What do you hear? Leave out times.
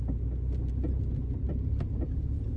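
Car driving along a city street, heard from inside the cabin: a steady low rumble of engine and road noise with light ticks scattered through it.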